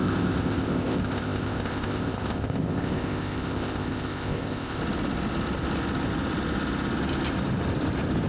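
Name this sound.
boat engine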